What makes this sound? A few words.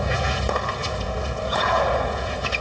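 tennis ball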